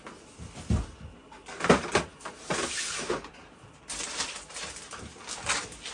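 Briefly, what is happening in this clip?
Objects being handled and sorted.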